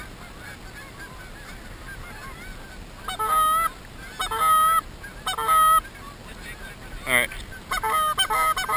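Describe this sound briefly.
Canada goose honks in quick runs of short, evenly pitched honks, several bursts with pauses between them.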